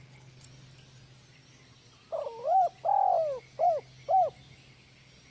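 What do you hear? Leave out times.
Spotted dove cooing.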